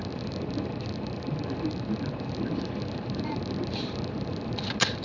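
Steady background noise with a faint murmur, and a single sharp click about five seconds in.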